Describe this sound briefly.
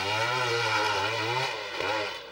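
Trials motorcycle two-stroke engines revving up and down over and over.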